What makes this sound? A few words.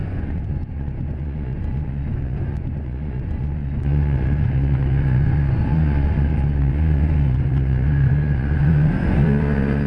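side-by-side engine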